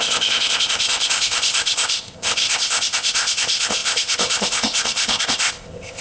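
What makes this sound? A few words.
sanding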